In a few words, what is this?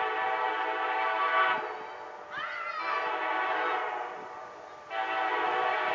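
train horn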